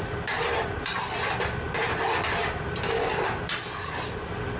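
A spoon stirring and scraping inside a cooking pot, with a few irregular knocks against the pot.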